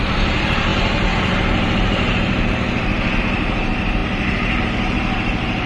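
Diesel locomotive of a freight train running in the distance: a steady, even rumble.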